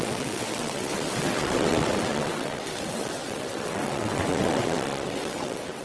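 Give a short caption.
Ocean surf: waves washing in slow swells, two of them building to a peak.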